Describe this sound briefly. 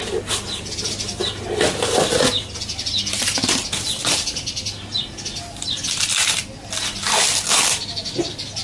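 Cardboard packaging being handled and torn, irregular rustling and scraping with several sharper crackles.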